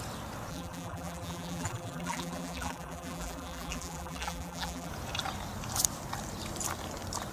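American English Coonhound chewing a treat, with scattered small crunches and clicks, a sharper one about five and a half seconds in, over a faint steady hum.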